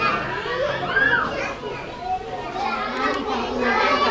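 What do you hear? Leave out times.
Many young children chattering and calling out at once in a large hall, their high voices overlapping.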